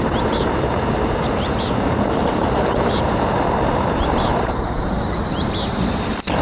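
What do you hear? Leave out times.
Rural outdoor ambience: insects trilling, including a high pulsing note, over a faint even background hiss. The ambience changes abruptly several times.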